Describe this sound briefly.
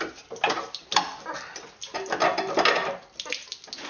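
Irregular metallic clanks, knocks and scrapes as a Lotus Elan M100's radiator and its rusty support frame are tugged and wriggled loose from the chassis.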